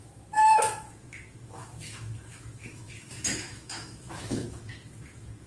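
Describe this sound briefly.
Baby macaques moving about a tiled room: mostly quiet.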